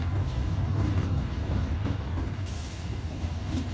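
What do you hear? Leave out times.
Loaded iron ore freight train rolling past: a steady low rumble with the clickety-clack of wheels over rail joints.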